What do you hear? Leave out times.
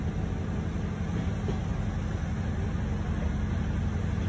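Ex-JNR KiHa 30 diesel railcar heard from inside the car, its diesel engine running under power with the wheels rolling on the rails.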